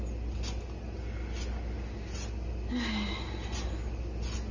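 Kitchen knife slicing rounds off a raw sweet potato held in the hand: a short crisp cut about once a second.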